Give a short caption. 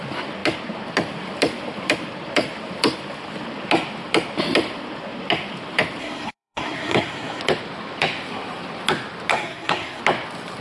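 Work Tuff Gear Campo camp knife chopping into a hard birch branch.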